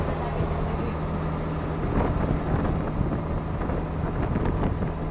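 Outrigger boat's engine running at a steady drone while under way, with wind buffeting the microphone and water rushing past the hull.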